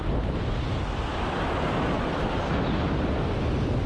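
Wind buffeting the microphone over surf breaking and washing across jetty rocks, a steady loud rushing noise.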